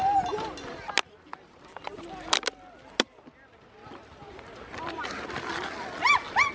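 Children's voices calling out and squealing, with high rising-and-falling squeals in the second half. There are three sharp knocks in the first half.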